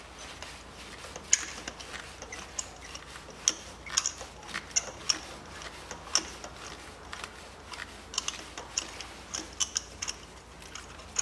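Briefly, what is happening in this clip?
Irregular metal clicks and taps of a spark plug socket, extension and ratchet working in the plug wells of a Toyota 1MZ-FE V6 as the spark plugs are taken out, over a faint low hum.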